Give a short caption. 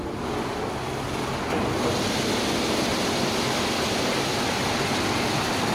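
Automatic soft-touch car wash running: spinning foam brushes scrubbing a car under water spray, a loud steady rushing over the low hum of the wash machinery.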